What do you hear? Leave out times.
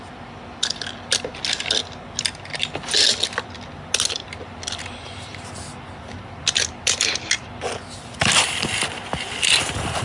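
Handling noise from a small die-cast toy car: scattered clicks, taps and light scrapes as it is turned in the fingers and set down among other toy cars.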